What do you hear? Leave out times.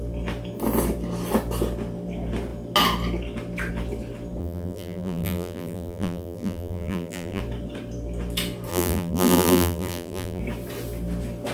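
A man slurping and chewing ramen noodles in irregular, noisy slurps.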